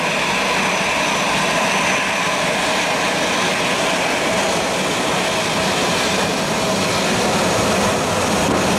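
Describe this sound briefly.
Boeing 737-800's CFM56 turbofan engines running at taxi power as the airliner rolls onto the runway.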